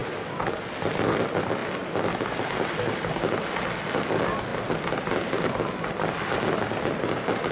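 Aerial fireworks display: a continuous barrage of shells launching and bursting, with many sharp pops and crackles in quick succession and no break.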